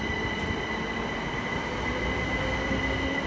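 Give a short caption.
Southern Class 377 Electrostar electric multiple unit pulling away.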